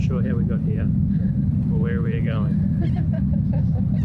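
Ferry under way: a steady low rumble from the vessel and the air moving across its open deck, with indistinct voices over it.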